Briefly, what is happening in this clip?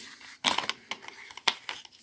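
Small cardboard sample box and paper card being handled.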